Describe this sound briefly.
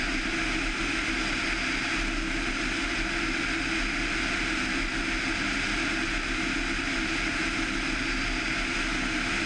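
Van's RV-7's 200 hp Lycoming IO-360 four-cylinder engine and propeller running in flight: a loud, constant drone with no change in pitch.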